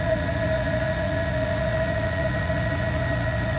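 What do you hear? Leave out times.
Steady hum of several fixed tones over a faint hiss, unchanging throughout: the turbine and gearbox whine of a news helicopter.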